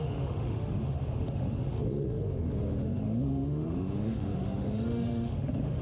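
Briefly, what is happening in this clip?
Two-stroke enduro motorcycle engine being blipped on the throttle at a standstill.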